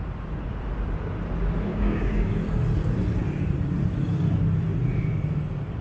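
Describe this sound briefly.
Road traffic on a city street: motor vehicles passing close by, their engine note rising and falling as each goes past.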